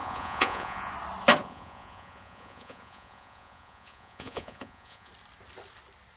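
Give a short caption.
A run of sharp clicks and knocks as tools and saw parts are handled and set down.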